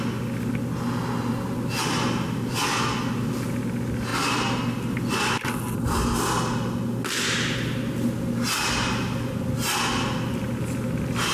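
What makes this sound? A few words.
martial arts uniform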